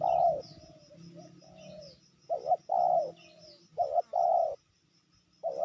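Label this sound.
dove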